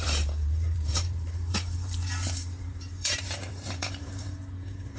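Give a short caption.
A scattering of sharp clinks and knocks, as of dishes or cutlery being handled, over a steady low hum.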